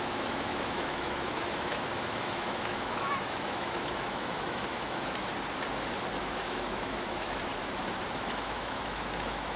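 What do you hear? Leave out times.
Steady rain falling, an even hiss of drops on trees and surfaces.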